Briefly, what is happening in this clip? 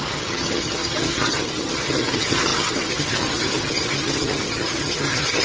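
Thick sauce simmering in a frying pan as a spatula stirs chicken pieces through it: a low, steady wet bubbling.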